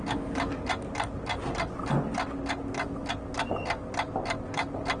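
Even, clock-like ticking, about three ticks a second, over a faint steady hum, with a soft low thump about two seconds in.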